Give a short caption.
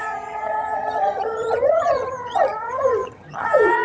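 Several wolves howling together in chorus. Their long overlapping howls are at different pitches that slide and break.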